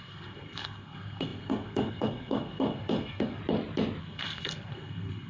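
A steel cylinder tapping roasted tamarind seeds against a newspaper-covered floor, about a dozen sharp knocks at roughly three a second, to crack and loosen their husks. The knocks start about a second in and stop near the end.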